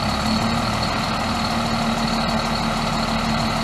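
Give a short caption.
Cummins M11 10.8-litre inline-six turbo diesel of a Terex TA30 articulated haul truck running steadily while its hydraulic hoist raises the dump body, with a steady high whine over the engine.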